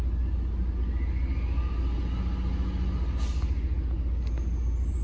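Peterbilt 520 garbage truck with a Bridgeport Ranger automated side loader working down the street: a steady low rumble, with a faint rising whine in the middle and a sharp click about three and a half seconds in.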